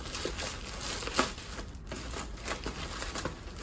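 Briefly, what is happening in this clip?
A foil-lined insulated bubble bag crinkling and rustling in irregular bursts as it is snipped with scissors and pulled open by hand.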